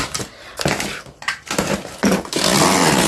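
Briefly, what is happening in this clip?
A small box cutter slicing through the packing tape on a cardboard box.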